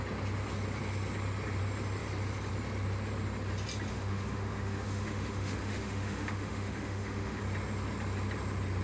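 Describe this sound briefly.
Engine of a Teledyne Princeton D-5000 truck-mounted forklift running steadily as it carries and lowers a pair of one-ton limestone quarry blocks.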